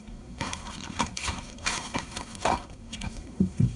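Cardboard box packaging and a wrapped speaker being handled on a desk: a scatter of light taps, knocks and rustles, the loudest two about two-thirds of the way through and near the end.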